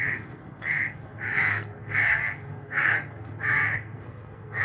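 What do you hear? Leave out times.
A crow cawing.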